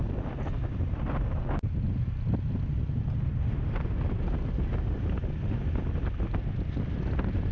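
Wind buffeting the microphone of a moving motor scooter, a heavy low rumble, with the scooter's motor and road noise beneath it. A brief break in the sound about one and a half seconds in.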